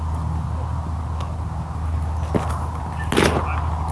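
A single sharp crack about three seconds in: a pitched baseball striking at home plate.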